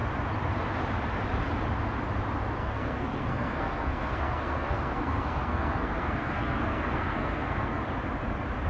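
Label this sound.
jet engine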